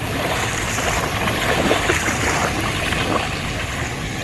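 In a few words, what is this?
waves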